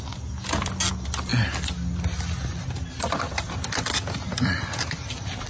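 Infiniti Q50's plastic front bumper cover being tugged loose by hand: scattered, irregular clicks and knocks from the plastic fascia and its retaining clips, over a low steady hum.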